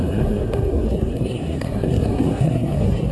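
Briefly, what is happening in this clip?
Mountain bike speeding downhill on pavement: loud rushing wind noise on the camera microphone over the hum of the tyres on the asphalt.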